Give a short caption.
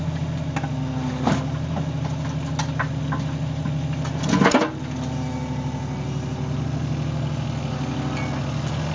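A 360° excavator's diesel engine running steadily, with a Baughans bucket crusher working off its hammer circuit. Scattered knocks.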